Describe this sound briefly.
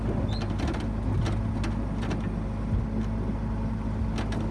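Heavy diesel engine of earthmoving machinery running steadily.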